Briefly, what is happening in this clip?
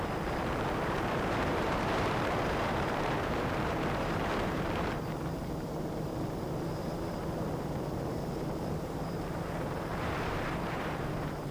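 Motor and propeller noise of an FPV drone, heard through its onboard camera.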